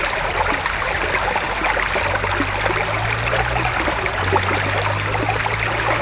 Chaumont-Gistoux, Belgique - The Train river
The train river, a small stream in the wood, recorded in a very bucolic landscape.